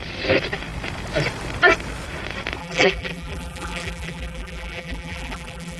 Radios on the Vltava beach
Radios on the Smíchov beach near Železniční most are being re-tuned in realtime according to sounds of Vltava - Moldau. Underwater sonic landscapes and waves of local boats turn potentiometers of radios. Small radio speakers bring to the river valley voices from very far away…